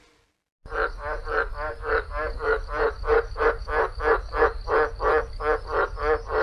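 A frog croaking over and over in an even series, about three croaks a second. The calls start abruptly about half a second in and cut off abruptly near the end.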